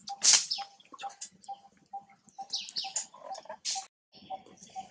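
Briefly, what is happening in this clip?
Birds chirping in the surrounding trees.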